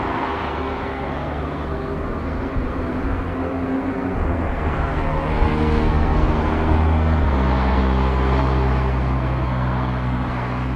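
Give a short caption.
Boeing 777-200ER's twin jet engines at low thrust as the airliner taxis after landing: a steady hum and whine over a rushing hiss.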